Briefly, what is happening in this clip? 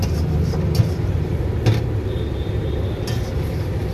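Metal spatula scraping and clanking against a steel wok during stir-frying, with irregular sharp knocks, over a steady low rumble of traffic.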